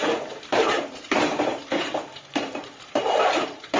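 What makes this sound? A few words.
spoon and pan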